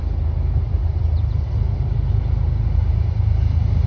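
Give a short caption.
Low rumble of the approaching NS 178 freight train, led by an ES40DC diesel locomotive, growing slowly louder.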